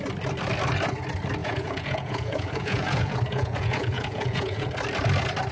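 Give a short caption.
Cement mixer running steadily, its motor and drum gearing droning as the drum turns a load of wet laundry in water.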